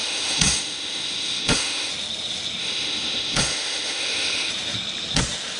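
Roman candle firing five sharp pops at uneven intervals of about one to two seconds, each shot launching a burning star.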